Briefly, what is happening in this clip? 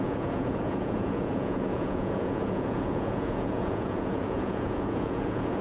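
Steady drone of a semi truck's diesel engine and road noise, heard from inside the cab while cruising at highway speed. Several steady engine tones sit over a low rumble, unchanging throughout.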